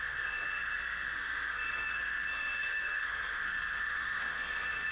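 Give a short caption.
Märklin mSD3 sound decoder playing a diesel engine sound through a BR 218 H0 model locomotive's small speaker.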